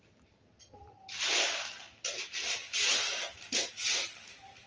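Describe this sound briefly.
Dried beans rattling and sliding across a metal tray as fingers rake through them to sort them, in irregular short rushes with brief pauses between.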